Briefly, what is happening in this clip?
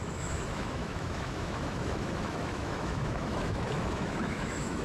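Ocean surf washing over lava rocks, a steady rushing wash, with wind buffeting the microphone.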